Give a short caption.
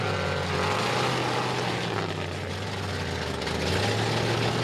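Lifted GMC pickup's V8 running through open headers, revving up and down several times as the truck crawls through mud on its 44-inch tires.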